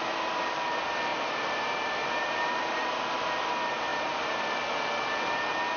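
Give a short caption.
A DC cooling fan running on a 12 V switching power supply: a steady rush of air with a few thin whining tones. Its speed follows the supply's output voltage, which is being raised to about 13 V.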